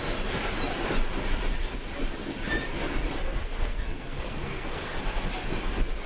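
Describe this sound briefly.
Coal train's freight cars rolling past close by, their wheels clicking steadily over the rail joints.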